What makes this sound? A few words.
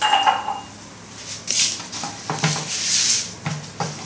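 toilet bowl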